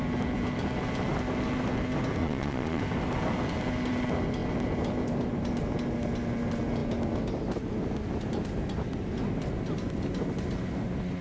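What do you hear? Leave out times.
Motorcycle engine running steadily at highway cruising speed, its note holding an even pitch under a heavy rush of wind on the microphone.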